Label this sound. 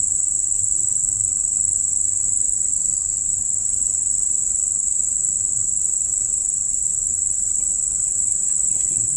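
insect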